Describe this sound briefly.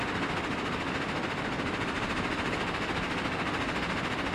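Terex Cedar Rapids CRC380XHLS cone crusher and screen plant running under load: crushed rock clatters steadily along the conveyor and over the screen deck into the cone crusher as a loud, dense, unbroken rattle of stones.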